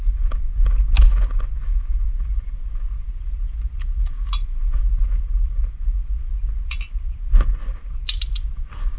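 Scattered small clicks and taps of a screwdriver and hands working the gear-oil drain screws on a Mercury Optimax outboard's lower-unit gearcase, the sharpest about a second in, over a steady low rumble.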